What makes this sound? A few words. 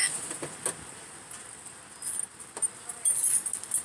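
hiccup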